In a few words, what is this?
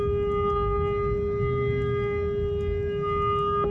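ship horn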